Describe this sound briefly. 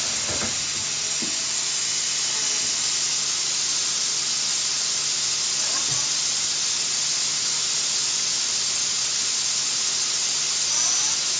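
Mori Seiki MT2000 CNC lathe running with its chuck spinning: a steady hiss with a faint low hum and a few sharp clicks.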